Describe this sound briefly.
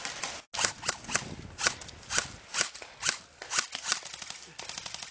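Airsoft rifles firing: rapid full-auto bursts and scattered single shots.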